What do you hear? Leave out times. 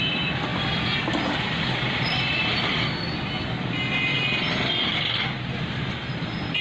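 Steady street traffic noise with vehicle horns sounding several times.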